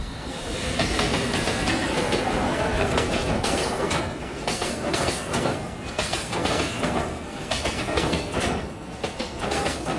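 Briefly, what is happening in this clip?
Freight train of container wagons crossing a railway bridge close by: a steady heavy rumble with wheels clattering over the rails.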